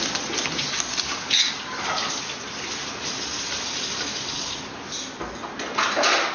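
Kitchen tap running into a sink with a steady rush, with a few light knocks of a knife on a plastic cutting board in the first couple of seconds.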